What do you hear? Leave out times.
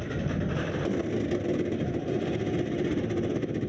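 Roller coaster train running along its track, heard from the front seat: a steady rumble of wheels on rail.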